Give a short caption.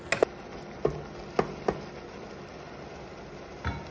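Wooden spatula knocking and scraping against a saucepan while stirring chopped tomatoes.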